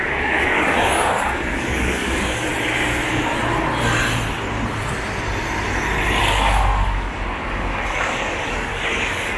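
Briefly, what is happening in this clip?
Street traffic ambience: road vehicles passing along a city street.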